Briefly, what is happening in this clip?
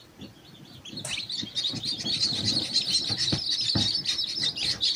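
A brood of newly hatched chicks peeping together.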